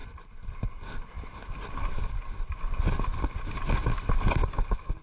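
Full-suspension mountain bike clattering and knocking over roots and rough dirt on a fast descent, with a steady low rumble of tyre noise and wind.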